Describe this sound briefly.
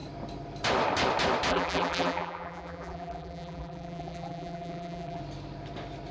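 A tan Pakistani-made Glock 18C-pattern 9mm pistol being test-fired.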